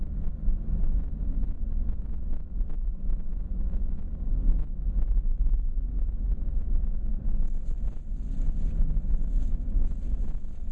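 Car driving slowly, heard from inside the cabin: a steady low rumble of engine and tyres, with wind buffeting the microphone.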